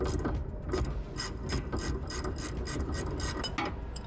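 Ratcheting combination wrench clicking as it is swung back and forth on a sway bar end link nut, about three clicks a second, with two louder clicks just before the clicking stops near the end.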